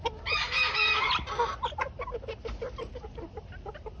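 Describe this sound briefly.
Young cockerels clucking and calling.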